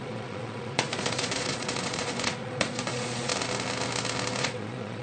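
Solid-state Tesla coil firing in two bursts, the first about half a second in and the second a little later, each a loud, rapid crackling of electrical discharge, over a steady electrical hum.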